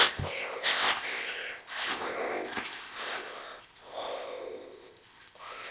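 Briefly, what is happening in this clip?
A person breathing heavily close to the microphone, with handling rustle and a few sharp knocks.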